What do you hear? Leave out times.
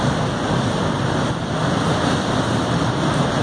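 Canadian Pacific freight train led by an EMD GP38-2 diesel locomotive, its two-stroke V16 engine and wheels making a steady, loud rumble as it crosses a steel truss bridge.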